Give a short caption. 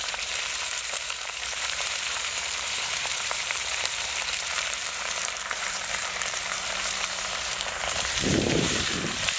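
Raw chicken pieces sizzling in hot oil in a clay pot over a wood fire, turned now and then with a wooden spoon.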